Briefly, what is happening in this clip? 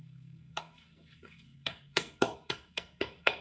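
Stone pestle knocking and grinding against a stone mortar as it crushes chillies and tomatoes into sambal.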